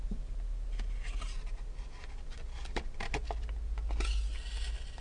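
Paper strips rustling as they are handled and moved on a cutting mat, with a few light clicks and taps around the middle as a wooden button is pressed into place. A faint low hum runs under it.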